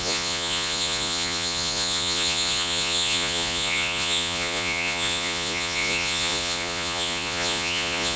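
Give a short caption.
Songbirds singing and calling from the forest edge: many short chirps and trills overlapping throughout, over a steady outdoor hiss.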